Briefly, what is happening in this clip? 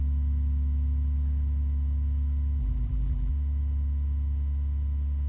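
A deep gong rings on after being struck, a low sustained hum with wavering overtones that slowly fades.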